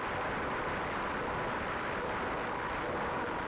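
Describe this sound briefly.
Finwing Traveler RC plane's electric motor and propeller running steadily in flight, with a faint whine. Air rushes over the onboard camera's microphone, and the wind noise fills the sound.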